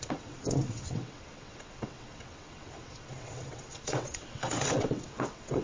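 Plastic shrink wrap being peeled and torn off a Blu-ray steelbook case, crinkling in a few sharp crackles, most of them bunched together a little past halfway.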